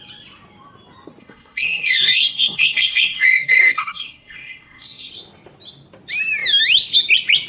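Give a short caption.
Oriental magpie-robin singing.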